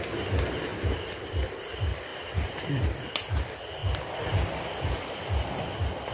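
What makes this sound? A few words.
insects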